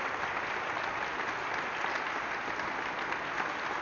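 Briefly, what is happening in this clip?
Audience and orchestra applauding steadily.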